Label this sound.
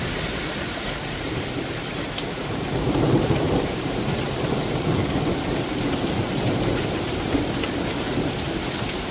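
thunderstorm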